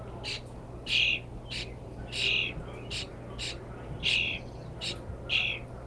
Sound effects > Animals
Baby birds, I think robins, recorded in their nest
bird, nature, birdsong, birds, field-recording